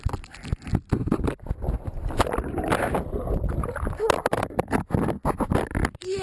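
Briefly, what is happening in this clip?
Pool water splashing and churning around a camera taken into a swimming pool.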